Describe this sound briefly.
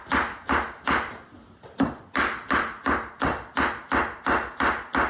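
Kitchen knife dicing onion on a wooden cutting board.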